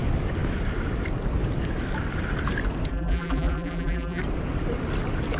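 Steady rushing of fast river tailwater below a dam, with a low rumble of wind on the microphone.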